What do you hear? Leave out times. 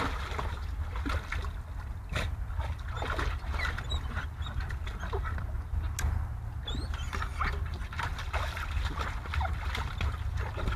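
Pool water splashing and sloshing irregularly as a dog wades and plays with a plastic play egg in a paddling pool.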